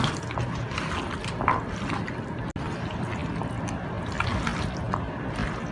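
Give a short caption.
Hands mixing chopped vegetables and cubed meat coated in pepper paste in a large metal tray: a wet squishing and rustling with irregular small clicks as the pieces are turned over.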